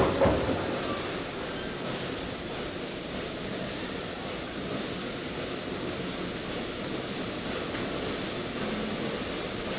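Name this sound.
meat mixer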